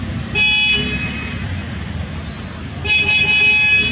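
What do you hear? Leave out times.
Vehicle horns tooting in six short blasts.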